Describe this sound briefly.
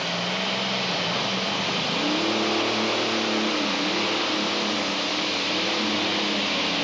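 Modified pulling tractor's engine at full throttle, hauling a weight-transfer sled under heavy load: a loud, steady roar whose pitch wavers up and down.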